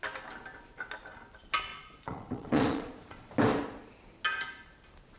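Steel hand tools (a T-handle hex key and a screwdriver) clinking and knocking against each other and an aluminium extrusion frame. About six sharp clinks and knocks over roughly four seconds, some with a brief metallic ring; the loudest two come about a second apart near the middle.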